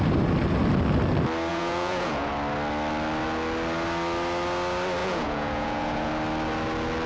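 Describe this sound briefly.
TVS Apache RR 310 single-cylinder engine at full throttle, revving up and shifting up through the gears several times over a heavy rumble of wind noise.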